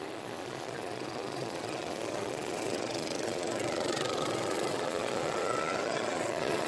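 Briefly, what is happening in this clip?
Go-kart engines running on a track, growing louder and fading several times as karts pass, with the engine pitch rising and falling.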